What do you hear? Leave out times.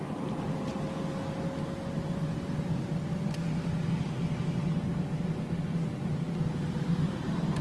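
Steady road and engine rumble heard from inside a moving car's cabin.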